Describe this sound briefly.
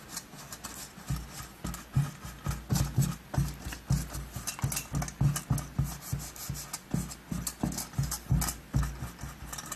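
A few scattered clicks of a utensil against a small glass bowl while butter and flour are mixed into a release agent.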